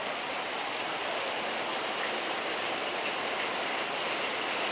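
Heavy tropical-storm downpour: a steady, dense hiss of rain coming down hard.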